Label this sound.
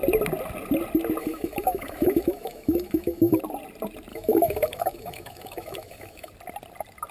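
underwater bubbles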